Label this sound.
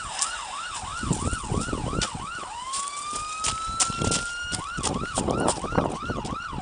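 siren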